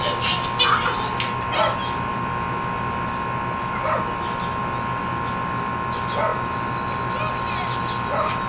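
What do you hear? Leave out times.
A dog barking.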